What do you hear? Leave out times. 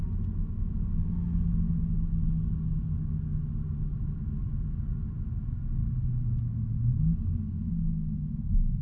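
Acura TL SH-AWD's 3.7-litre V6, fitted with a Takeda short-ram intake and Magnaflow exhaust, cruising at a steady speed: a low exhaust drone mixed with road rumble, heard inside the cabin.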